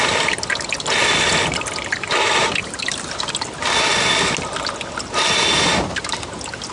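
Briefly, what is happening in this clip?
Small stream trickling steadily and faintly.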